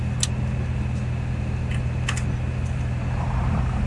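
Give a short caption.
Steady low hum of a running car heard inside the cabin.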